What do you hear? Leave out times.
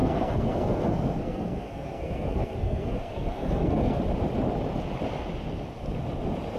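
Small waves breaking and washing up a shingle beach, under strong wind buffeting the microphone with a heavy low rumble.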